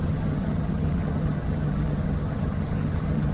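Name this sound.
engine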